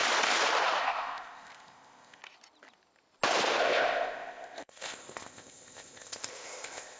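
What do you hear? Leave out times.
Sig MPX 9mm carbine pistol firing.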